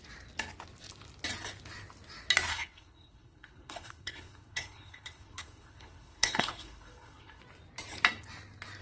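Steel spoon stirring a thick masala gravy in a stainless steel pan, scraping and clinking against the metal in irregular strokes about a second apart, over a low steady hum. The masala is being sautéed with a little added water until the oil separates.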